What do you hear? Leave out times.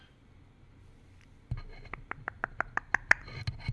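A male eclectus parrot's beak tapping and nibbling on a microphone's metal grille, heard right at the mic.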